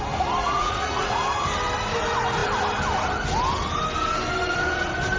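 Fire truck siren on an aerial ladder truck leaving on an emergency response: a string of short rising whoops, a quick rapid up-and-down yelp about halfway, then a long wail that climbs and holds near the end.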